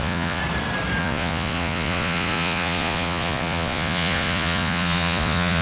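Jet engines of a Citilink Airbus A320 running steadily as the airliner lands, with a faint gliding whine in the noise. The engine noise grows stronger about three and a half seconds in, as the main wheels touch down.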